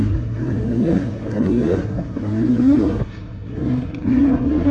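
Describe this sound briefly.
Dirt bike engine revving up and backing off over and over, in short repeated rises in pitch as the throttle is opened and closed.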